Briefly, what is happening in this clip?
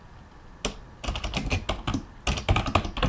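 Typing on a computer keyboard: quick runs of key clicks.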